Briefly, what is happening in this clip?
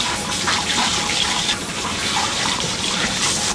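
Water spraying from a salon shampoo bowl's hand sprayer onto wet hair and splashing into the basin as shampoo is rinsed out.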